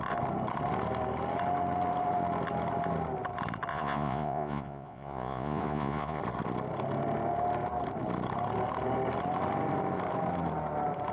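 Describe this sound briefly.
ATV engine running under way, its pitch rising and falling with the throttle.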